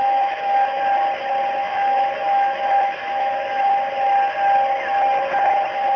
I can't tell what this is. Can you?
Some radio noise